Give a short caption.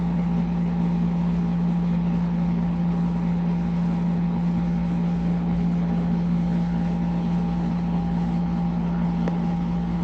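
Steady, unchanging low mechanical hum, as of a motor or fan running in the room.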